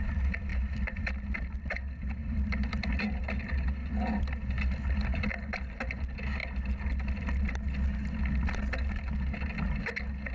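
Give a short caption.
Mountain bike ridden over a dirt trail, heard through a camera mounted on the bike.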